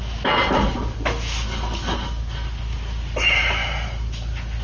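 Knocks and a scrape from the factory diesel particulate filter on a Ford 6.7 Power Stroke being worked loose from its exhaust hanger by hand: one sharp, loud knock about half a second in, a few lighter knocks after it, and a ringing scrape near the middle, over a steady low hum.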